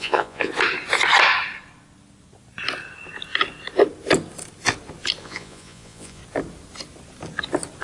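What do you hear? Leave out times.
An inspection camera kit being handled in a hard plastic case.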